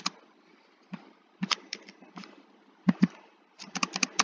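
Clicks of a computer keyboard and mouse. A few spread-out clicks are followed by a quick run of them near the end.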